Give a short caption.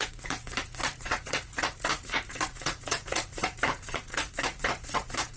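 A deck of tarot cards being shuffled by hand.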